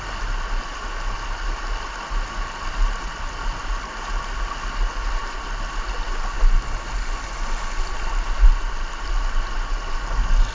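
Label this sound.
river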